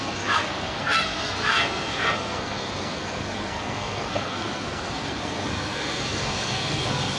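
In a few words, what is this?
steam train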